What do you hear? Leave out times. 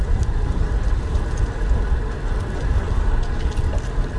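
Road noise heard from a road bike being ridden along city streets: a steady low rumble of wind and traffic.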